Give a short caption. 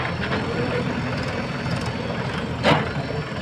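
Diesel engine of a JCB 3DX backhoe loader running and revving up and down again and again as it manoeuvres.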